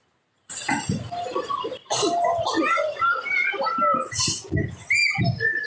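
Several people's voices talking in the background, with no clear words. The sound drops out briefly just after the start.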